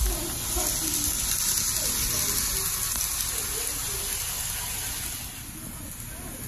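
N-gauge model train running on the track: a steady hissing rattle of its wheels on the rails and its small motor, which drops off about five and a half seconds in.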